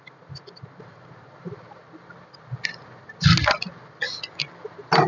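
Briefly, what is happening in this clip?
A small cardboard box being handled and its seal slit with a hobby knife: three short scraping, rustling sounds.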